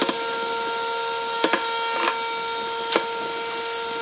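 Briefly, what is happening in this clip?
A hammer knocking on glued-up wooden boards and blocks, sharp taps in scattered clusters, over a steady high-pitched hum.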